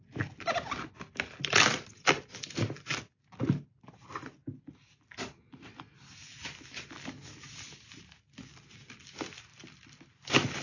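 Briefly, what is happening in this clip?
Clear plastic shrink wrap on an Apple product box being peeled by its pull-tab and stripped off by hand, making crackling, crinkling and tearing sounds.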